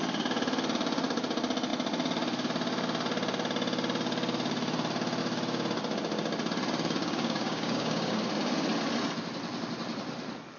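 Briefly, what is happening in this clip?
Diesel engine of a long-reach demolition excavator working under load.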